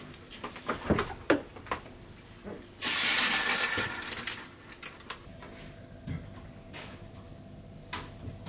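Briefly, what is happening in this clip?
Kitchen handling noises: scattered clicks and knocks of the baking tray and cake tin, with several stretches of crinkling parchment paper as the baked cheesecake is handled.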